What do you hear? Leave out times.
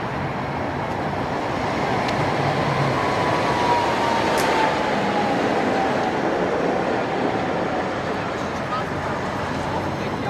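Tatra T3-family trams running on street track: the steady rumble and rattle of wheels and traction equipment as a low-floor T3R.PLF tram pulls past.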